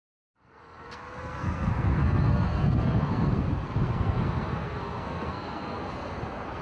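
Outdoor town ambience fading in less than a second in: a low, unsteady rumble of distant traffic with wind buffeting the microphone, loudest a couple of seconds in and then steady.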